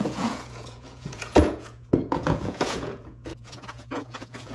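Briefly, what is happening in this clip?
Cardboard boxes and packaging being handled while crossbow parts are unpacked: scattered rustles and clicks.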